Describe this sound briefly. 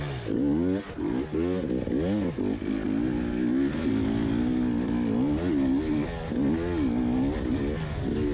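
Husqvarna TE300 two-stroke enduro motorcycle engine being ridden hard off-road. The engine note rises and falls over and over as the throttle is worked on and off.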